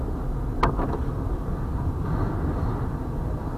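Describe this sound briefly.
Double-stack intermodal freight train rolling past.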